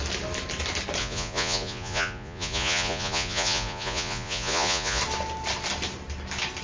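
Plastic candy wrappers crinkling as they are handled and torn open: a rapid, irregular run of small crackles.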